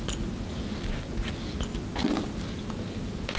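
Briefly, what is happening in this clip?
Soft cake-assembly handling sounds: a silicone pastry brush dabbing sugar syrup onto sponge cake, whipped cream being dropped on, and a few sharp utensil clicks.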